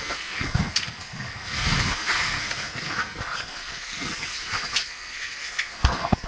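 Rustling and scraping of a caver's clothing and gear against rock while crawling through a tight cave passage, with scattered knocks and a sharper knock near the end.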